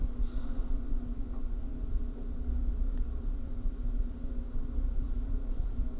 contact microphones on the iron wires supporting the construction of concert hall. low frequencies!